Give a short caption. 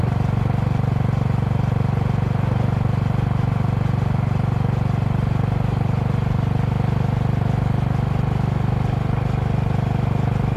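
Honda GB350's air-cooled single-cylinder engine and exhaust running at a steady cruise. The low engine note holds nearly constant throughout.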